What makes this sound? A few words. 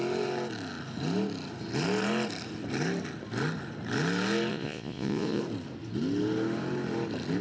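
truck engine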